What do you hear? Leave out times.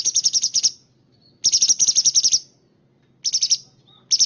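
Orange-bellied leafbird (cucak cungkok) singing vigorously in harsh, rough phrases.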